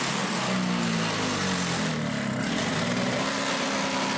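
Toro single-stage snowblower's two-stroke engine running just after a cold start, its speed rising and falling unevenly rather than settling to a steady idle.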